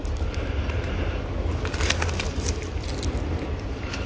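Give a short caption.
Rock samples handled in rubber-coated work gloves close to the microphone: irregular crinkling, scraping and small clicks of glove and rock rubbing and knocking together, over a low rumble.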